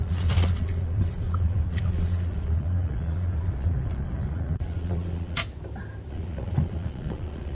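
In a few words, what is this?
insects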